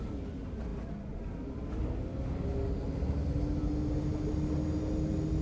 Giudecca, Venezia - linea 2 redentore->palanca
venezia, linea 2 redentore->palanca